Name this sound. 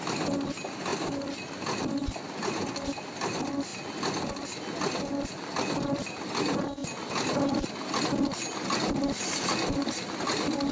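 paper cup machine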